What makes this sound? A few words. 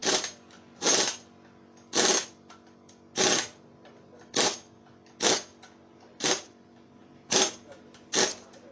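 impact wrench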